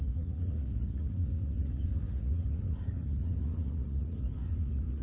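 Steady low rumble of wind buffeting the microphone, with a thin steady high-pitched hiss above it.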